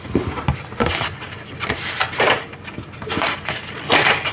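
Pages of a thin paper booklet being leafed through: a string of soft, irregular paper rustles and flicks.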